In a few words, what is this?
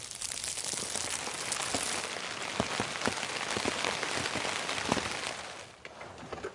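rain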